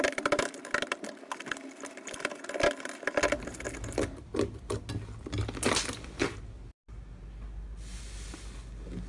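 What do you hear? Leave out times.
Hands squeezing, folding and tearing thick green slime in a dish: a dense stream of sticky crackles, pops and clicks.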